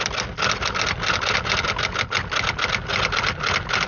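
Rapid, slightly uneven clicking of typing keystrokes, about seven strikes a second.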